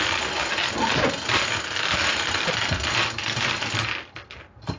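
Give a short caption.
Hand chain hoist lifting a heavy Tesla Model S rear drive unit: fast, continuous ratcheting clicks and rattling chain.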